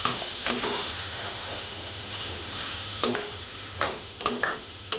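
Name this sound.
frying pan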